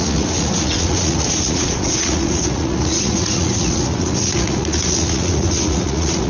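Scattered light clicks and taps of crib parts being handled and fitted together during assembly, over a steady low hum.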